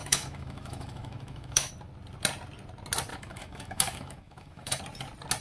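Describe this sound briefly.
Two Beyblade spinning tops, Lightning L-Drago and a layerless burst bey, whirring steadily on the plastic stadium floor. They clack together in about ten sharp, irregular hits as they attack each other.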